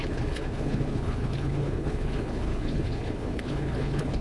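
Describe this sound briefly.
A motor engine running steadily with a low, even rumble.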